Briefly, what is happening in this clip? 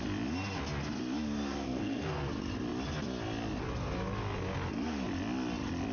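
Fantic XE 300 two-stroke enduro motorcycle engine being ridden hard off-road, its pitch rising and falling over and over as the throttle is opened and closed.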